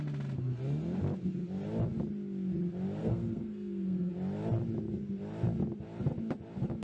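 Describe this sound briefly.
A Mk1 SEAT Leon hatchback's engine is revved over and over through its single large exhaust tip.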